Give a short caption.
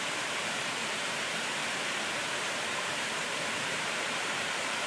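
Waterfall cascading down a rocky slope.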